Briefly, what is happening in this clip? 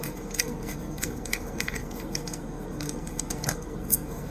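Small bit screwdriver starting and turning a tiny screw into a Kershaw Chive pocket knife's metal handle: light, irregular metallic clicks and ticks as the bit seats and turns.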